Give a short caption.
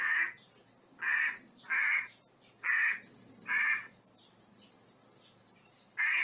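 A duck quacking over and over.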